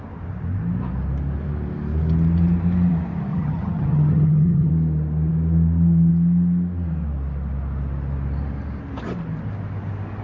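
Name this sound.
vehicle engine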